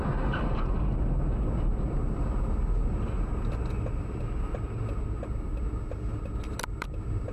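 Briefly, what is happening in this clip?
Car driving.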